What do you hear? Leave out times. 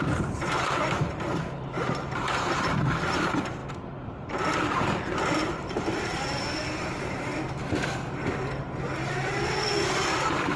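FIRST robotics competition robot's electric drive motors and gearboxes whining, the pitch rising and falling as it speeds up, slows and turns. Short knocks come from its intake and frame bumping the foam-filled power cubes.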